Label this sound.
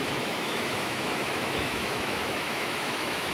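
ocean waves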